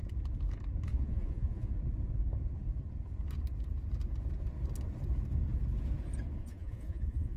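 Car cabin road noise on a gravel road: a steady low rumble of tyres rolling over gravel with the engine pulling in low gear, and scattered clicks of stones striking the car.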